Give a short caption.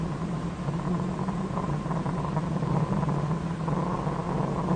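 Rally car engine heard inside the cockpit, a steady drone that holds much the same pitch throughout as the car runs along a gravel stage.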